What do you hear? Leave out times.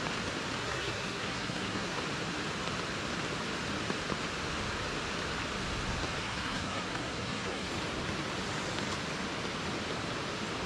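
Steady, even rush of a fast-flowing, swollen river, with a few faint clicks.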